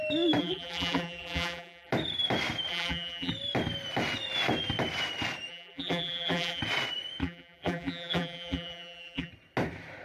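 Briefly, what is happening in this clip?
Fireworks barrage firing shot after shot: a rapid run of bangs and crackles, with about seven whistles that each fall in pitch as they go.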